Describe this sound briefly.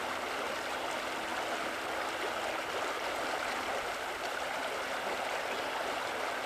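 Small creek running over a shallow, rocky riffle: steady babbling and rippling water.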